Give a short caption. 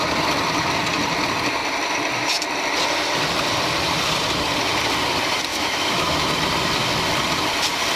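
Face mill cutting an F114 steel block on an HBM 45 milling machine: a steady machining noise from the spinning cutter and spindle.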